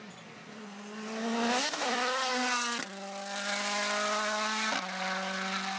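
Rally car engine at high revs as the car accelerates through and away: the engine note climbs in pitch for about two seconds. It then steps down and holds steady, with another step just after four and a half seconds in, as in gear changes.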